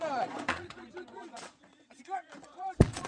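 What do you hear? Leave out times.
Shouted gun-crew fire commands on a howitzer gun line.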